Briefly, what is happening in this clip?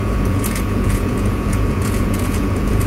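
Plastic 3x3 Rubik's cube being turned by hand, its layers clicking in quick irregular bursts over a steady low hum.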